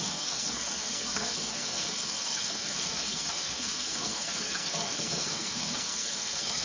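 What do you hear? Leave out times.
Kitchen tap running steadily into the sink.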